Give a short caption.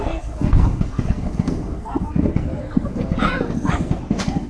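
Aerial fireworks shells bursting.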